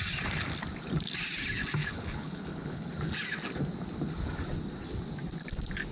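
Wind and water noise around a small inflatable boat at sea, coming in gusts of hiss, with a few faint clicks.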